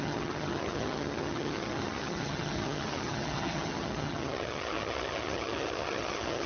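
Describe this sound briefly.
Baltic Sea surf washing onto a wide sandy beach, with wind gusting across the microphone.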